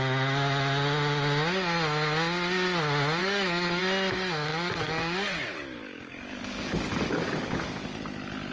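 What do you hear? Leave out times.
Stihl MS 500i chainsaw running at full throttle through the felling cut, its revs dipping and recovering as the chain loads in the wood.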